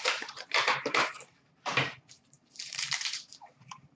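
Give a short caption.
Cardboard hockey-card box and its foil card packs being handled and torn open: irregular crinkling, rustling and ripping of packaging in short bursts.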